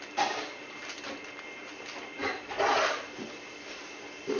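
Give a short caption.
Plastic 4x4 speed cube (WuQue M) being turned quickly during a timed solve: irregular bursts of rattling clicks from the layers, with short pauses between them.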